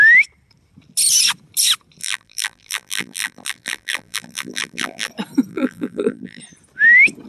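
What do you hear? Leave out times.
A person whistling and making quick mouth clicks to call a horse. There is a short wavering whistle.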